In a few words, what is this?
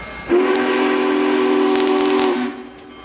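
steam whistle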